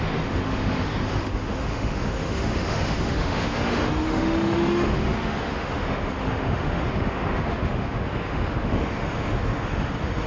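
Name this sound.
dirt bike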